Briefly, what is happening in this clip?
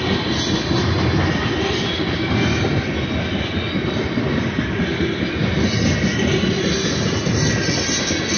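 Loaded covered hopper cars of a long freight train rolling past close by: a steady rumble of steel wheels on rail, with a thin squeal from the wheels at times.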